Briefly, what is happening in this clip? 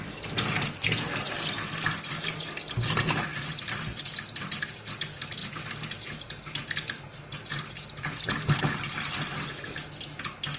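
Thin stream of tap water running into a stainless steel kitchen sink, with irregular splashes as a cat paws at the stream.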